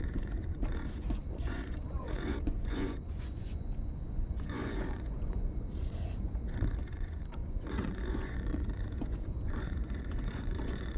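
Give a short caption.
A steady low rumble of wind and boat noise at sea.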